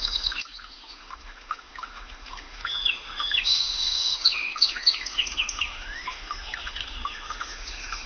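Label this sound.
birdsong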